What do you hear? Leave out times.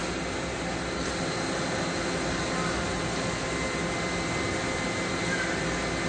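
Makino A51NX horizontal machining center running a program: a steady machine hum with several steady tones as the spindle and axes work.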